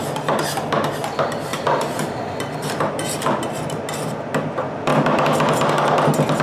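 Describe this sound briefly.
Metal spatulas chopping and scraping freezing yogurt ice-cream base on the steel cold plate of a rolled-ice-cream machine.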